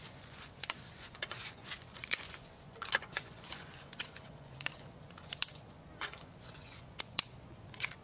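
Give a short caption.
Dry twigs snapped by hand and packed into a small clay stove.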